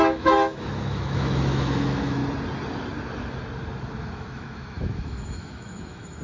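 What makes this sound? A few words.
truck horn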